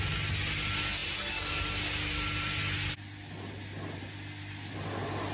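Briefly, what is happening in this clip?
Salvamac Salvapush 2000 optimising cross-cut saw running an automatic cutting cycle. Its motors hum steadily while the pusher drives the timber through.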